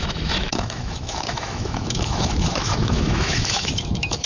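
Garden forks digging into wet, stony mud: a run of scrapes and squelchy stabs, with two louder clicks about a second in and about four seconds in.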